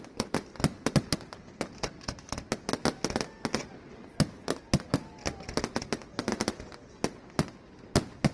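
Aerial fireworks going off in quick succession: sharp bangs and crackles from many shells bursting and comets launching, several a second and irregular.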